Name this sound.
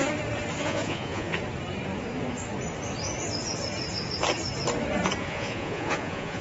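fly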